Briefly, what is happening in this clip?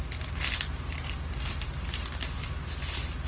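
A small paper packet rustling and crinkling in the hands, a run of irregular small crackles, over a steady low hum.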